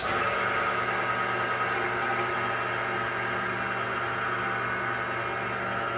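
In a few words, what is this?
wood lathe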